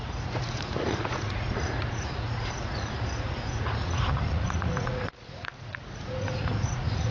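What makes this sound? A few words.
insects and train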